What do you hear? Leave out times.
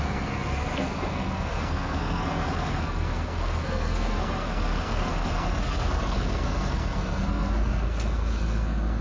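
Diesel engine of a Kirloskar-engined JCB backhoe loader running as the machine drives.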